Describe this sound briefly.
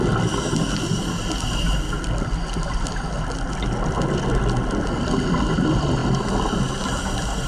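Scuba diver breathing through a regulator, heard underwater.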